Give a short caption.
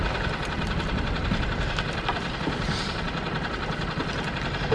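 Wind buffeting the microphone: a steady low rumble.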